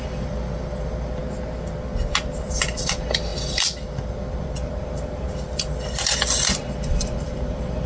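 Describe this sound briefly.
Paper stickers being peeled from a sticker sheet and handled on a planner page: scattered short rustles and clicks over a faint steady hum.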